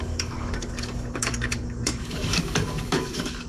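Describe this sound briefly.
Irregular small clicks and crackles of hands handling an engine wire and wrapping electrical tape around a spliced connection, over a low steady hum.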